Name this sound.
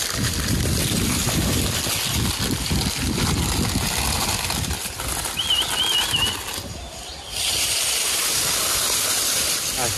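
rustling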